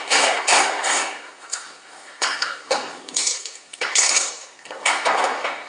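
Hand tool with a 7 mm socket working at the screws under a washing machine's base: a quick run of short ratcheting strokes, about three a second, for the first second or so. Then come two bright metallic clinks of small steel parts, the loudest sounds, and some lighter scraping and handling.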